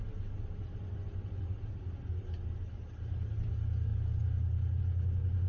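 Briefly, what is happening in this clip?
Steady low rumble of a car driving, heard from inside the cabin: engine and road noise.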